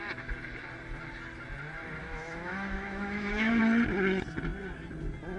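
Rally car running flat out through a hairpin on a special stage, its engine revving up and down through gear changes and loudest about three and a half seconds in as it passes closest.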